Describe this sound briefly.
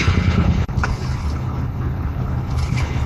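Two sharp clinks of steel rebar in a column cage, with a ringing tail, over an engine running.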